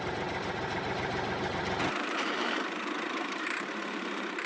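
Tractor engine idling steadily with a knocking beat. About two seconds in, its deep rumble drops away abruptly, leaving a thinner running sound.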